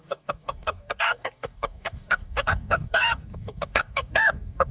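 Domestic hens clucking in a rapid run of short calls, with a few longer, arching calls mixed in.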